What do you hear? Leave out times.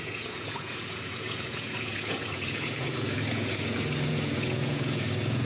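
Water running from a garden hose into a small cement fish pond, a steady pouring and trickling splash on the pond's surface as it is topped up.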